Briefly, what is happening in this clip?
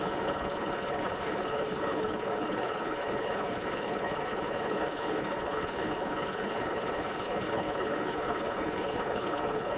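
Regular 8mm film projector running: a steady mechanical whir with several constant humming tones underneath.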